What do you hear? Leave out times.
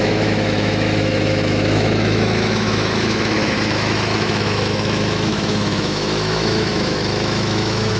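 A walk-behind push lawn mower's engine running steadily while being pushed across the grass.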